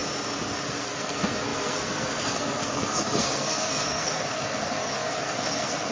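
A machine engine running steadily during a crane lift, an even drone with no change in speed.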